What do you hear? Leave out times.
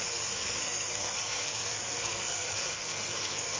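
Diced chicken sizzling steadily in hot oil and sauce in a wok.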